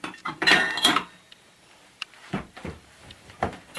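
Metal turbogenerator plate being handled and lifted off the stator: a scraping clatter with a brief metallic ring about a second in, then two dull knocks.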